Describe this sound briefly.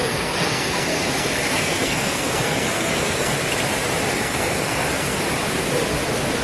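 Waterfall cascading down sloping rock slabs: a steady, even rush of water.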